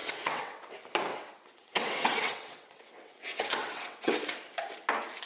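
A cardboard shipping box being opened: a small blade slitting the packing tape, then the flaps being pulled apart. Irregular scraping, tearing and cardboard rustling, with a sharp rip about one and a half seconds in.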